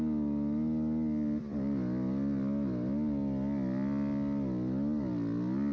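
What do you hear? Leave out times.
A snowbike built from a 2014 Honda CRF450R's single-cylinder four-stroke engine on a Camso DTS129 track kit, riding under load with the engine note rising and falling.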